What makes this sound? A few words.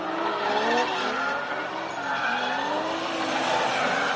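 drift car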